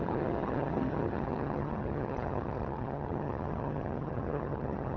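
Steady wind buffeting the microphone over the wash of sea surf, an even noise with no distinct events.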